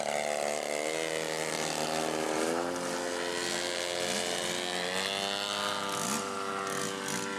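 Engine and propeller of a giant-scale radio-controlled aerobatic airplane running hard, its pitch wavering with the throttle as it hovers nose-up and flies off. The pitch drops about two and a half seconds in and climbs again a couple of seconds later.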